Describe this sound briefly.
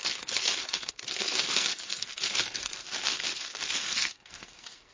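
Thin clear plastic packaging bag crinkling and crackling as it is handled and opened around a plastic fish gripper.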